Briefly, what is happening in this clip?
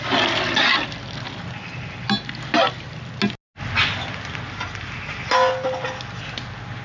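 Cooking sounds: a series of sharp knocks and clinks of utensils against pots and dishes.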